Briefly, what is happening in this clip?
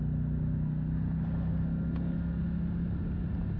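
ATV engine running while riding.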